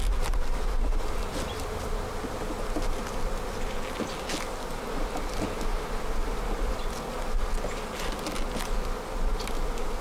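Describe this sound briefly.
Honeybees buzzing steadily around an open hive, with scattered clicks, scrapes and knocks of wooden frames being shifted and pushed together with a hive tool.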